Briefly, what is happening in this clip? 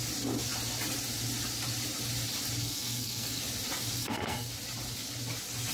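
Vegetarian chicken pieces frying in a hot pot with a steady sizzle, with a few short clinks of a utensil against the pot.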